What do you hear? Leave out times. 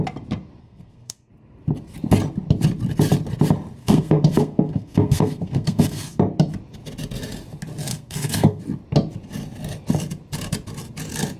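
Raw sweet potato being slid back and forth over the steel blade of a mandoline slicer.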